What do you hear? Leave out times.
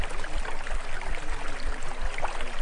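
Steady rushing noise of running water, like a stream, with a constant low hum beneath it.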